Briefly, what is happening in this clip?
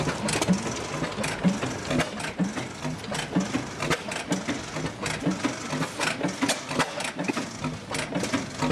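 1912 Reid 15 HP two-stroke oilfield gas engine running smoothly, beating in a steady, even rhythm.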